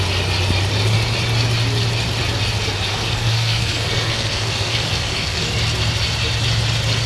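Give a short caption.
A steady low mechanical hum, like an idling engine, over an even outdoor hiss.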